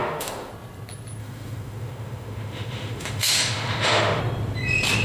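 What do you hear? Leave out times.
Iron City Rifle Works Berserker 9 pistol-caliber carbine firing 9mm rounds one at a time.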